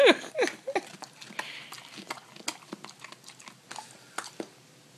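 A dog crunching a raw carrot: sharp crunches, dense at first, then spacing out and stopping shortly before the end.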